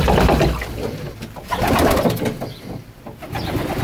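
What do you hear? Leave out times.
Young racing pigeons bathing in a shallow crate of water.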